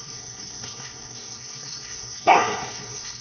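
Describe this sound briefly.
A steady high-pitched drone of insects.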